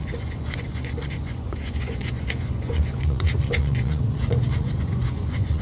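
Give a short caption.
Wooden pestle grinding and scraping in a wooden mortar in steady, repeated strokes, crushing garlic into crushed instant noodles.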